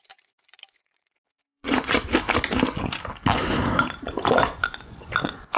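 A person chewing food, a run of irregular wet chewing and clicking mouth sounds starting about one and a half seconds in after near silence.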